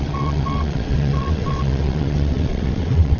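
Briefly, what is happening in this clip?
Inside a vehicle wading through a flooded road.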